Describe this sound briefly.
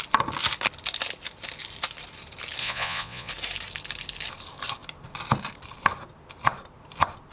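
Bacon slices unwrapped from their paper, crinkling.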